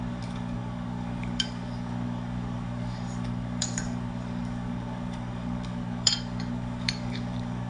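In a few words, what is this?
spoon and plate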